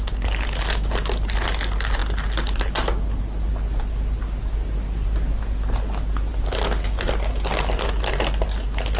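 Plastic anti-static bag crinkling and crumpling in hands as it is unwrapped, with a sharp click about three seconds in, a quieter stretch after it, then more crinkling near the end.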